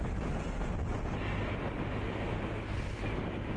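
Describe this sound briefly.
Motorcycle on the move: its engine running steadily under a heavy rush of wind and road noise.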